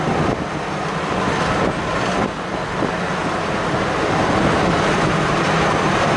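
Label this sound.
boat engine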